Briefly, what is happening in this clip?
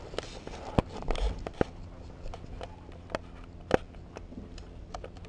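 Kittens eating wet cat food: irregular small clicks and smacks of chewing and lapping.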